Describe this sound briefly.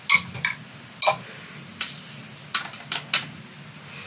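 Several light clicks and taps, about six in two quick groups, from pen, brush and paint palette being handled on a tabletop.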